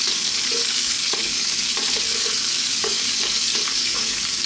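Mushrooms and cauliflower sizzling in hot oil in a wok, stirred with a wooden spatula that scrapes across the pan a few times.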